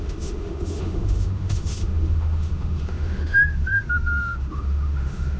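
A person whistling a few soft notes, starting about halfway through, the pitch stepping down and back up. Light clicks and taps of handling run underneath.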